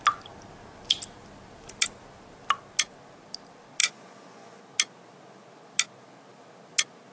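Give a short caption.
Quartz wall clock ticking.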